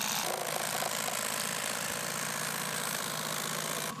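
Boat motor idling steadily, with a steady hiss over it that drops away near the end.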